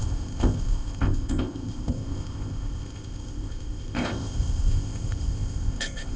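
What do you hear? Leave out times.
Pompano fillets sizzling on a gas grill, with a metal spatula scraping and clinking against the grill grates several times as the fillets are lifted off.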